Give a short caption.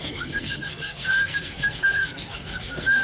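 Sandpaper (150 grit) rubbed back and forth in quick strokes on the metal heating plate of an electric tube-puncture vulcanizing machine, a steady rhythmic scratching as stuck rubber and dirt are scoured off.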